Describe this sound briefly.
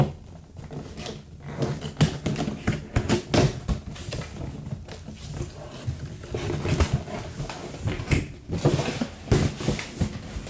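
Hands working open a cardboard toy box.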